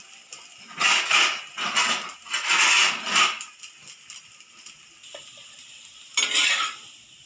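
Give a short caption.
A steel spatula scrapes and taps against a dosa pan, and steel plates clatter, in separate bursts of clicks and scrapes with quiet gaps between.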